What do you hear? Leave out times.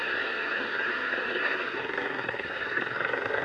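Motor scooter moving slowly through busy street traffic: its engine running under a steady hiss of road and traffic noise.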